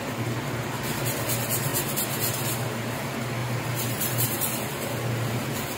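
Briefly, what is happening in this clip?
Fresh ginger being grated on a flat steel hand grater.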